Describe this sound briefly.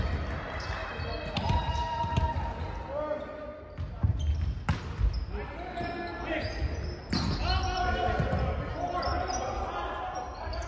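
Indoor volleyball play: players' voices calling and shouting throughout, over sharp slaps of the ball being struck and echoing thuds. The sound rings in a large gymnasium.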